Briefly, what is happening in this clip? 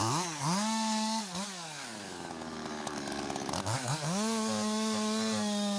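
Two-stroke chainsaw cutting through the trunk of a large tree at its base, the engine held at high revs under load and dropping back and climbing again several times as the bar works through the wood.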